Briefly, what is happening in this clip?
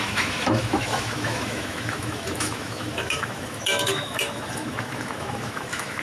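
Potato and eggplant curry gravy simmering in a metal kadhai, with a steady bubbling hiss.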